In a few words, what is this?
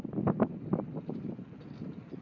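wind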